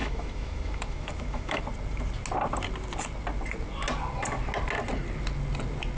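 Irregular small plastic clicks and taps as the ink dampers and ink tubes of an opened Epson L3110 ink-tank printer are handled and unclipped.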